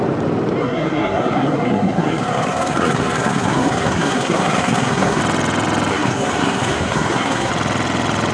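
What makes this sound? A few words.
engine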